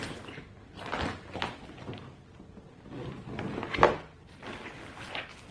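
A box being opened and unpacked from a large paper mailer: rustling paper and scattered knocks and scrapes of the box and its contents, the sharpest knock about four seconds in.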